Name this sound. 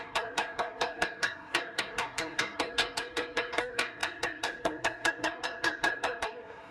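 hammer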